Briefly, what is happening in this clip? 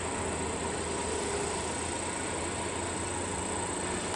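Diesel engine of a loaded Scania coal dump truck running under load as it drives by on a gravel haul road, a steady heavy hum mixed with tyre and body noise.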